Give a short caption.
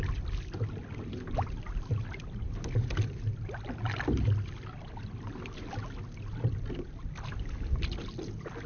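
Paddle strokes splashing and water rushing along the hull of a one-person outrigger canoe being paddled at sea, over a low rumble of wind and water on the microphone.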